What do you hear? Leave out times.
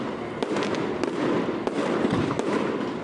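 Fireworks display going off in quick succession: many sharp bangs and crackles from bursting aerial shells and rising sparks, one after another without a break.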